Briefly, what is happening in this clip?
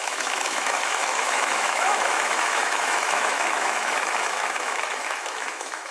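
Audience applauding in a hall.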